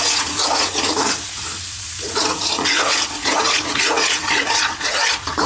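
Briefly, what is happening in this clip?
A metal spoon stirring and scraping gram-flour halwa in a metal karahi, with the milk and ghee sizzling and bubbling as the roasted besan cooks in the milk.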